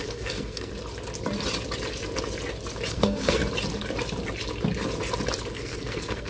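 Wooden spoon stirring a bean stew in an enamelled cast-iron pot: faint sloshing of the liquid, with a few soft knocks of the spoon against the pot.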